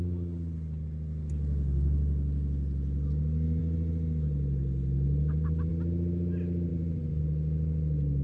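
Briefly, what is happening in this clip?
Nissan Skyline R33's engine running at low speed, with the revs rising and falling repeatedly as the car is eased up the ramps onto a car-carrier trailer. A few short knocks are heard.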